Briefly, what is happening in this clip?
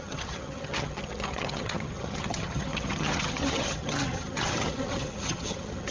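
Honeybees buzzing in a steady hum around a worked hive, with scattered light clicks and knocks throughout.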